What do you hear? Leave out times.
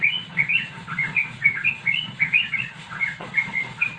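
Young yellow-vented bulbul (trucukan) singing in its cage.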